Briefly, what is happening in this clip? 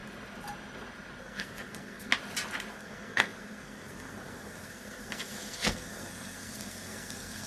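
Minced meat sizzling in a frying pan on a portable cassette gas stove.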